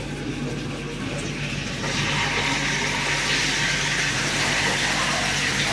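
Marinated chicken pieces sizzling in hot oil in a flat frying pan as they are laid in; the sizzle gets louder about two seconds in, as more pieces go into the pan, then holds steady.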